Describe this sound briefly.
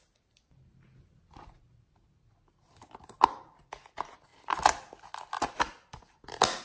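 Thin plastic wrappers and piping bags crinkling and being torn open by hand, in several spells of crackling with quiet gaps between.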